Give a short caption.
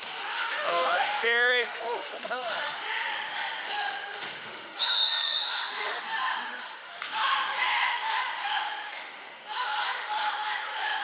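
A basketball bouncing on a hardwood gym floor during play, with short high squeaks.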